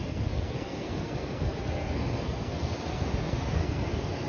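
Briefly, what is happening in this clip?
Ocean surf washing and breaking on rocks, mixed with strong wind buffeting the microphone.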